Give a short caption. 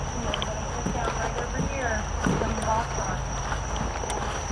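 A steady, high-pitched chorus of crickets at night, with footsteps and faint, indistinct voices.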